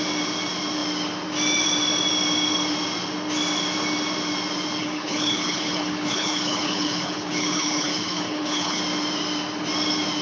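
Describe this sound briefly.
Large lathe facing a metal flange.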